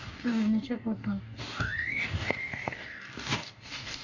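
A short voice-like sound, then a single high whistle that rises in pitch and is held for about two seconds, slowly falling; a few sharp clicks fall around it.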